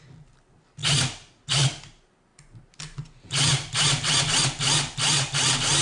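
Power drill boring out a screw in an old aluminium MacBook Pro case: two short bursts, then a longer run pulsing about four times a second that turns steady near the end.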